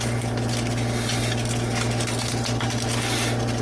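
Light clicks and taps of plastic K-cup pods being handled on a sheet of paper, over a steady low hum.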